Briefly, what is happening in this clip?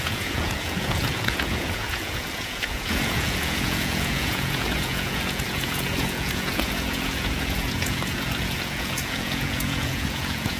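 Steady rain falling, with individual drops ticking.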